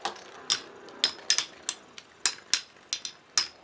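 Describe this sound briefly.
Two spinning Metal Fight Beyblades clashing again and again.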